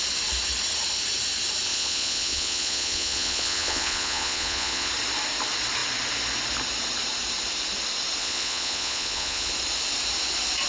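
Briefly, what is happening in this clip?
Air hissing steadily out of a police car tyre punctured by road spikes.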